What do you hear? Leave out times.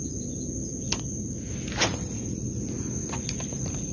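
A steady, high-pitched chorus of insects, such as crickets, chirring without a break.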